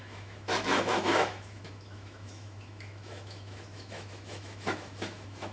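Serrated bread knife sawing through a crusty focaccia roll: a loud rasping cut about half a second in, quieter scraping strokes after it, two sharp knocks around four and a half seconds in, and another loud cut starting right at the end.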